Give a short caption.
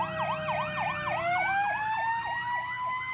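Fire truck sirens overlapping.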